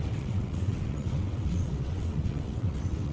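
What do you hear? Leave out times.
Freight train of covered goods wagons rolling past: steady low rumble of wheels on the rails, with faint clicks.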